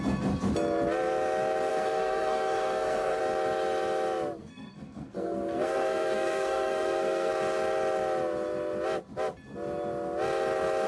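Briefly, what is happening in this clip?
Steam locomotive chime whistle blown in long blasts.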